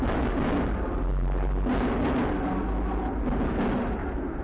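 Hong Kong double-decker tram running: a loud, steady low rumble of the wheels on the rails, broken several times by sharper rattling knocks from the car body.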